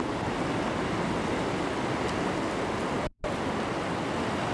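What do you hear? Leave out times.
Ocean surf washing up on the beach: a steady hiss of small waves.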